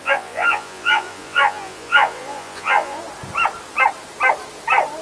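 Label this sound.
dog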